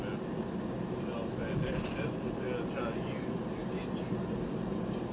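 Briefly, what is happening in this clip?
Steady engine and tyre noise heard from inside a vehicle's cab cruising at highway speed.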